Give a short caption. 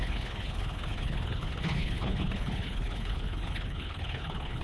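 John Deere 5050E tractor's three-cylinder diesel engine running steadily.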